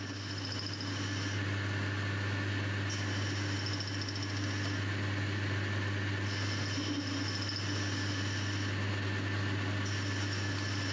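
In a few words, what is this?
lathe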